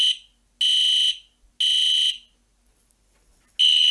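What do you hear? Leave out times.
EST Genesis horn sounding in the temporal-three evacuation pattern.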